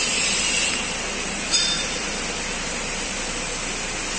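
Steady background noise in a bus workshop, with a high hiss in the first second and a single metallic clink a little under two seconds in.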